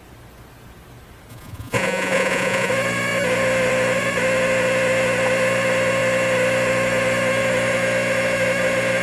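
Polaroid FLM3732 LCD TV buzzing after power-on: a steady, high-pitched buzz that starts suddenly about one and a half seconds in and holds without change. The owner traces this buzz to two failing 10 V 1000 µF capacitors on the power board.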